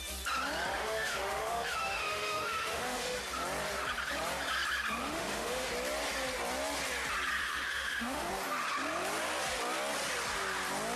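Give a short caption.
BMW i8 drifting, its tyres squealing in long, wavering screeches that rise and fall in pitch, over a steady low rumble.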